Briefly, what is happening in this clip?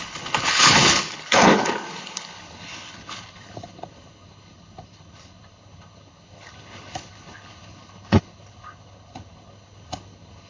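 A cat jumping down off a counter.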